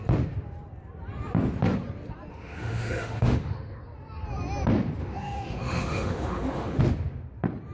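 Aerial fireworks shells bursting, about six sharp booms a second or two apart, the loudest near the end, over a crowd's chatter.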